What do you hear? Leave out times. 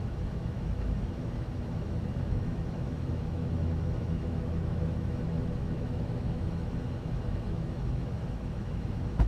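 Steady drone of an ATR's Pratt & Whitney PW127 turboprop engines and propellers idling on the ground, heard inside the cockpit. The number two condition lever has just gone to auto and its propeller is in low pitch.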